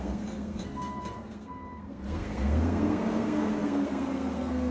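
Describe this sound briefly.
Heavy engine of a truck crane running, dropping and picking up speed, with a reversing alarm beeping in short repeated beeps.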